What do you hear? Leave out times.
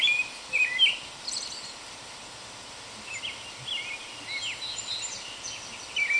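American robin singing.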